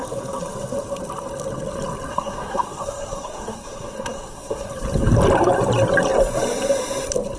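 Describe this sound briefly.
Scuba diver's exhaled bubbles gushing from the regulator, heard underwater.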